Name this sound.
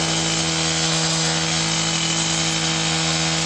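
concrete saw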